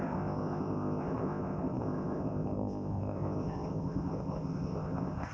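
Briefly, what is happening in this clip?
Strong wind buffeting the microphone, a loud steady low rumble, over the wash of choppy sea water.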